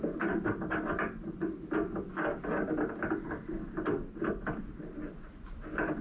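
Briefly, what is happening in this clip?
Hand-handling of steel parts.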